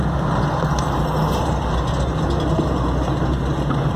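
A car engine idling steadily at a standstill in traffic, a constant low hum with street noise around it.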